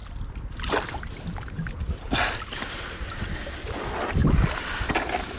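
Water splashing and streaming off a wet cast net as it is hauled up out of the sea by hand, in several sudden bursts. Wind rumbles on the microphone throughout, and a loud low thump comes a little before the end.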